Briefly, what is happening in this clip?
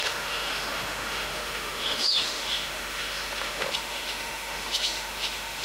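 Small birds chirping, with many short, high chirps scattered throughout over faint background hiss.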